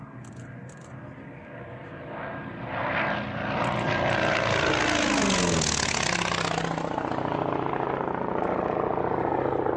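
An aircraft makes a fast, low pass. Its engine sound swells over a few seconds, peaks past the middle, then drops in pitch as it goes by and trails off into a steady drone.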